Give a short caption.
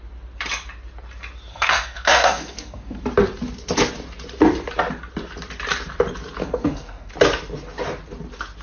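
Packing tape pulled off a hand-held tape dispenser and worked onto cardboard boxes.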